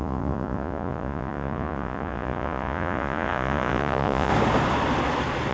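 Outdoor ambient noise: a steady rushing sound that swells to a peak about three and a half seconds in and eases off again, as of something passing.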